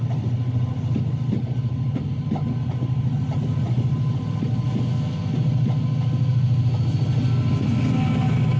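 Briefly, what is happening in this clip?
Train moving along the platform past close by: a steady low rumble with frequent wheel clicks over the rail joints.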